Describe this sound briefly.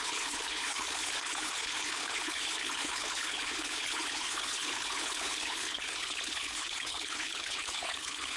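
Small stream of water running and splashing over rocks, with splashing and swishing as fresh greens are rinsed in a water-filled enamel basin.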